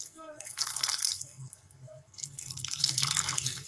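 Water poured from a plastic jug splashing onto the soil and leaves of a freshly planted potted hibiscus cutting, in two spells, the second longer and louder.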